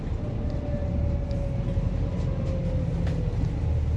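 Interior of a Volvo B5TL diesel double-deck bus under way: a steady low engine and road rumble with a faint whine that falls slightly in pitch, and a light knock just after three seconds in.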